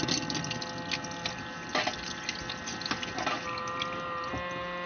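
Water running and splashing, with a few sharp clinks in the first half, which the tags take for a sink or tap.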